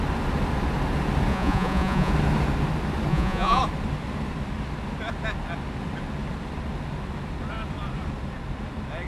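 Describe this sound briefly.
Turbocharged BMW M50 inline-six in an E30, heard from inside the cabin, pulling at full throttle in one gear from very low revs.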